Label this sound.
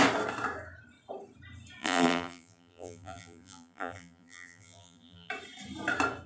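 spatula and pot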